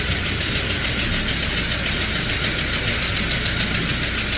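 Car engine idling with one fuel injector unplugged, so that cylinder gets no fuel and the engine runs with a dead misfire. The idle is steady, with a fast, even ticking over it.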